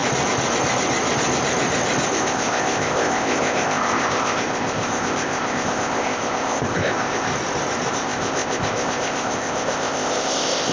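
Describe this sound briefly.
Coloured pencil rubbing back and forth on paper in steady shading strokes.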